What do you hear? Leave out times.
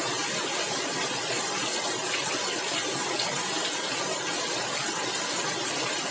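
Rain falling on a tiled roof, a steady dense hiss with no let-up.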